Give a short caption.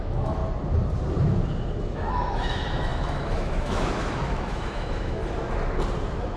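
Sounds of a badminton match.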